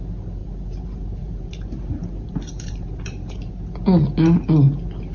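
Metal fork clicking lightly against a plate while eating. About four seconds in, three short voiced sounds from the eater, mouth full.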